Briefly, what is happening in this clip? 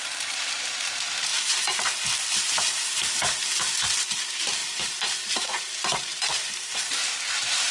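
Diced onion landing in hot oil in a frying pan and sizzling loudly, stirred with a wooden spoon that clicks and scrapes against the pan.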